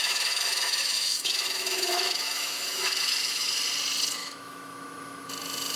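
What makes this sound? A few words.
wood lathe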